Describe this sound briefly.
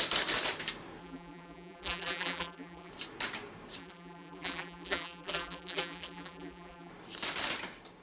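Hand-worked TwistMek rubber band gun mechanism clicking: four rapid rattling bursts of clicks with single clicks scattered between them, as the firing pins are pressed and spring back.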